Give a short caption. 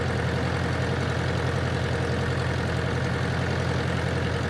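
A Cessna 140's four-cylinder Continental engine and propeller running at a steady, unchanging pitch in level flight.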